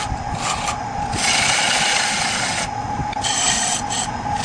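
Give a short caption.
Turning tool cutting a spinning wood blank on a lathe: a rough scraping, shaving noise that breaks off and resumes many times, over a steady whine from the running lathe.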